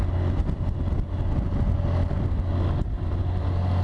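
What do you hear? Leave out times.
Motorcycle running steadily at road speed, its engine and road noise heard from the handlebars.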